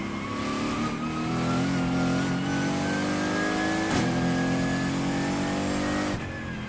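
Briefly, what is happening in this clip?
Race car engine heard from inside the cockpit, accelerating hard through the gears.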